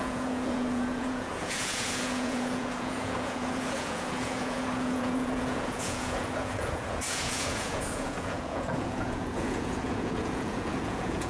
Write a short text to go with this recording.
I had to do it in aim to be complete, but this is tasteless. This is a vapid recording of the huge shopping center of LLN. There's 3 levels and I'm using escalator and lift. Beurk !